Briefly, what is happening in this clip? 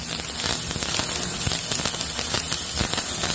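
Steady, loud static-like hiss with a faint low hum underneath.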